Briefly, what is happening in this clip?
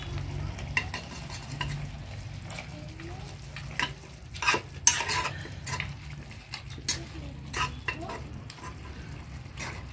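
A metal spoon clinking and scraping against a small cup and an aluminium cooking pot as a paste is scooped out and stirred into a stew: irregular sharp taps and clicks.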